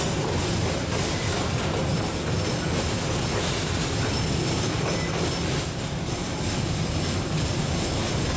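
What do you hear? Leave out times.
Wagons of a long coal freight train rolling past, with steady wheel noise, rail clatter and a thin high wheel squeal.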